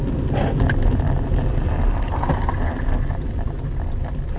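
Steady low rumble of a vehicle in motion, with a few faint clicks.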